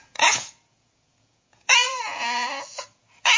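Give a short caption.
A corgi howling in a run of about five short, wavering calls, the pitch sliding up and down within each.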